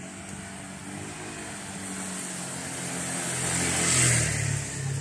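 A motor scooter approaching and passing close by on a wet road: engine hum with tyre hiss off the wet tarmac, growing louder to a peak about four seconds in, then easing off.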